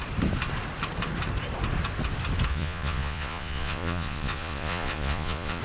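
Steady rapid ticking from somewhere on an O'Day 20 sailboat under sail, about four clicks a second, over the rush of wind and water. It is the unexplained knocking noise the sailor has been trying to track down and has not fixed.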